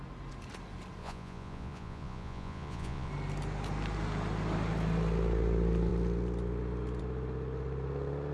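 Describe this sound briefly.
Several performance cars accelerating hard away one after another, engines revving up through the gears with breaks at each shift.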